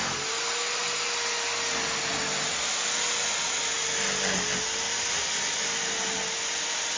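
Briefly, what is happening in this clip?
Corded electric drill running a cutter in a Souber mortice jig, cutting a lock mortice into the edge of a wooden door. The motor runs steadily.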